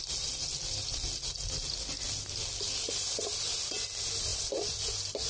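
Crushed garlic sizzling in hot sesame oil in an aluminium pot: a steady frying hiss with crackle. From about three seconds in, a metal slotted spatula scrapes against the pot in short strokes as it is stirred.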